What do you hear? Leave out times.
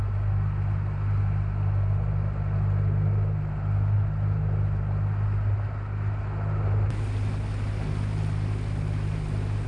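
Motorboat engine running at a steady speed, a constant low hum with an even rushing hiss of water and wind over it.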